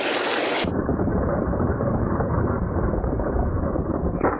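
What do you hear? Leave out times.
LEGO City train's motor and wheels running at full speed along its track, heard from on board: a dense, continuous clatter.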